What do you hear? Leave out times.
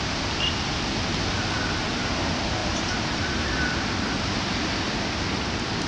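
Steady hiss of rain falling on standing floodwater.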